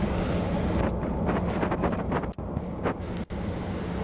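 Inside a passenger train running at speed: a loud, steady rumble and rattle of the car on the rails. The sound cuts out briefly twice in the second half.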